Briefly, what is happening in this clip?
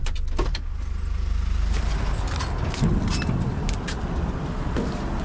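Vehicle engines running on a steel pontoon river ferry as a truck drives onto the deck: a steady low rumble with scattered clanks and knocks.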